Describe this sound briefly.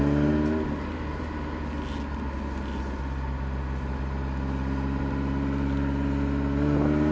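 Ferrari Mondial 3.2's V8 on a custom exhaust, heard from inside the cabin under way.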